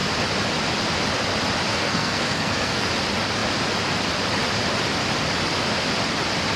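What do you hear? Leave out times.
Rain-swollen mountain stream rushing steadily over rocks and small cascades, a loud, even sound of water.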